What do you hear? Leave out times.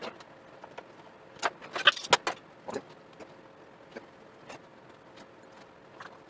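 Hands working a raw whole chicken on a plastic cutting board: irregular clicks, taps and handling noises as the meat is pulled and pressed from the bone.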